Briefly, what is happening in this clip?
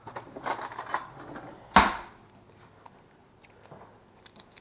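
Paper wrapper on a stick of butter crinkling and tearing as it is peeled open by hand, in two spells of rustling.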